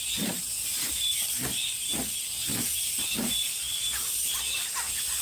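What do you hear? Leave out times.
Hand-shaken mesh sieve of potato starch.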